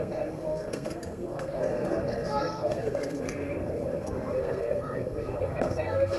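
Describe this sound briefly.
Players and spectators chattering at a youth baseball game.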